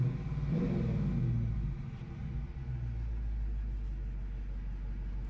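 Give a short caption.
Dodge Hemi V8 engine idling with a steady rumble.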